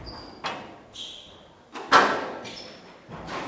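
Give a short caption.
Squash rally.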